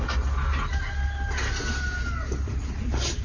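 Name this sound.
rooster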